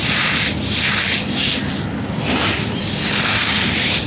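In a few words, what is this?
charcoal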